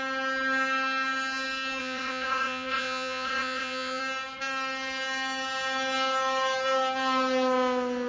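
Budd RDC rail diesel car's air horn sounding one long held blast. Its pitch sags slightly near the end, and there is a brief dip about four and a half seconds in.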